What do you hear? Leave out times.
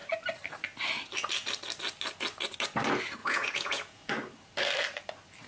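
Rapid scratching and scuffling in irregular bursts.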